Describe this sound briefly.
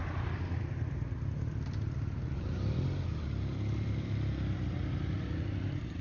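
A group of motorcycle engines running and moving off at low speed, with cars passing.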